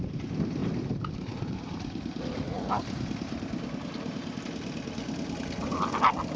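Fila Brasileiro puppies at play giving a few short yelps, the loudest about five and a half seconds in, over a steady low rumble.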